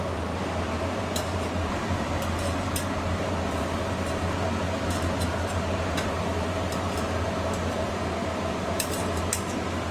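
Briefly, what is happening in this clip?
Steady drone of a ventilation fan, with scattered sharp crackles from burning rice straw smoking the chicken.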